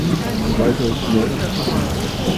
Groß Neuendorf, Oder, Anleger / quay
little tourist ferry arrives, man invites people for a 1h trip, 5 euro per person, dogs free.